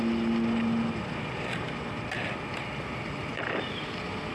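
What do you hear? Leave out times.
Scattered sharp clicks and taps of small plastic and metal parts as carp bite-indicator hangers are handled and screwed together.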